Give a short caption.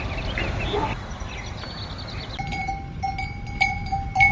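A cowbell on a grazing cow's neck clanking repeatedly and irregularly as the cow moves its head.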